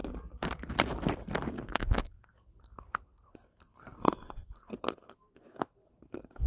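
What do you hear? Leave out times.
Broken clay pot pieces being crunched and chewed, picked up close by a lapel microphone.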